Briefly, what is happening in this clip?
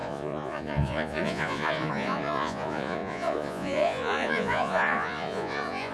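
Overlapping chatter of many people talking at once, with no single voice standing out.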